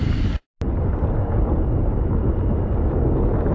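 A mountain bike rolling down a rough dirt trail: a steady rumble of tyres and bike with wind buffeting a chest-mounted action camera's microphone. The sound cuts out completely for a moment about half a second in.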